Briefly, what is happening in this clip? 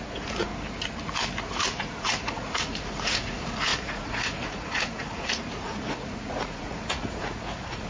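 Close-up eating sounds: crisp crunching and chewing of fresh lettuce and a spicy lotus-stem salad.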